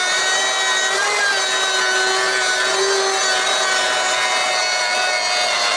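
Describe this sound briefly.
Power tool cutting wood, starting abruptly and running steadily, its whine drifting up and down in pitch as it works through the wood.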